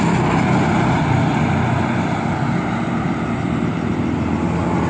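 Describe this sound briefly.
An express coach bus passing close by.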